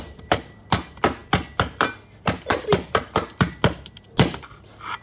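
Rapid hammer blows on an iPhone, about sixteen sharp strikes at roughly four a second, stopping about four seconds in.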